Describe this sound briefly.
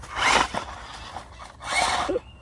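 Brushless electric motor of a DEERRC RC buggy whining in three short throttle bursts.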